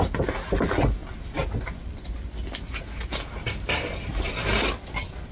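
A paper gift bag rustling in short spells as it is handled, with a few soft knocks.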